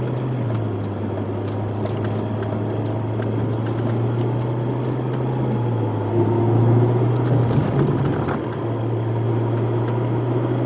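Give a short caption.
Ferrari California T's twin-turbo V8 running at moderate revs, heard from inside the cabin over tyre and road noise; its low drone rises and falls several times as the driver goes on and off the throttle.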